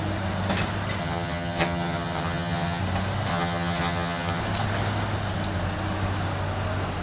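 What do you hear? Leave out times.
Komatsu PC200 hydraulic excavator's diesel engine running steadily as it digs up broken asphalt, with occasional sharp knocks of the bucket and asphalt chunks.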